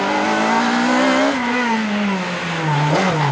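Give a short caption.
Renault Clio rally car's engine at full race pace.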